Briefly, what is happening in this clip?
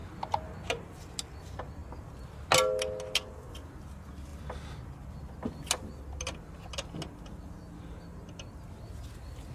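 Scattered metallic clicks and clinks of high-pressure fuel pipes and their union nuts being handled and fitted onto a diesel engine's injectors. A few of the knocks ring briefly.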